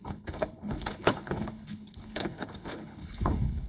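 An irregular run of clicks and knocks as a door with a round metal knob is unlatched and opened, with a dull thump about three and a half seconds in.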